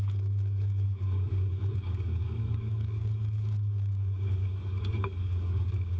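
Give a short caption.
Mercury 80 hp outboard motor running steadily, pushing a rigid inflatable boat under way: a loud, even low drone.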